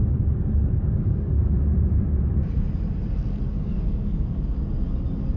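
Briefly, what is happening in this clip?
Hotshot pickup truck driving, its engine and tyres making a steady low rumble heard from inside the cab.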